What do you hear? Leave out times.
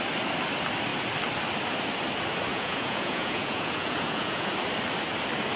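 Cloudburst flash flood: a torrent of muddy water carrying rocks and debris rushing down a road, a steady, unbroken rush of water.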